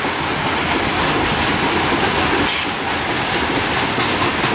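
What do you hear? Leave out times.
Loaded coal wagons of a freight train rolling steadily past: a continuous rumble with the clickety-clack of wheels over rail joints.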